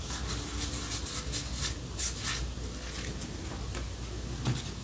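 Trading cards being slid one by one through a hand-held stack: a string of soft, papery swishes and flicks, the loudest a little after two seconds in, with one more near the end.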